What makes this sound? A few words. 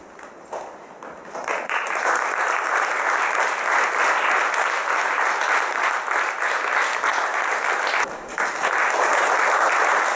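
audience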